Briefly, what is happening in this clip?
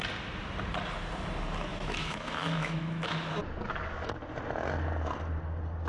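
Skateboard wheels rolling on concrete, a steady rumble broken by several sharp clacks of the board hitting the ground.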